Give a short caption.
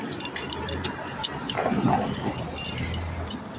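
Street sound at a bus stop: a steady low traffic hum with a quick run of small clicks and rattles close to the microphone.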